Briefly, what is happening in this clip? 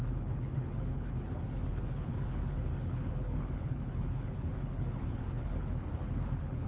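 Steady low rumble of a ferry's engines heard from the deck, mixed with wind on the microphone.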